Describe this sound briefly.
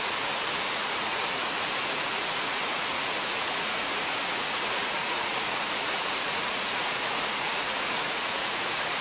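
Steady rush of Karakai Falls, a tall multi-tiered waterfall, its water cascading down rock ledges.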